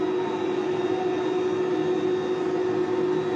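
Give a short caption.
Airbus Beluga ST's twin General Electric CF6 turbofan jet engines running at taxi power: a steady whining rush with a held hum and a high whistle, and faint slow pitch slides drifting through it.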